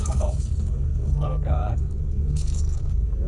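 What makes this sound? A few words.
rumble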